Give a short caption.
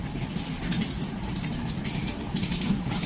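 Fingertips tapping on a smartphone touchscreen: light, irregular clicks.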